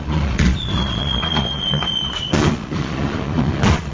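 Aerial fireworks: four sharp bangs of shells launching and bursting. A high whistle, falling slightly in pitch, comes in about a second in and cuts off at the loudest bang. A low rumble fills the gaps between the bangs.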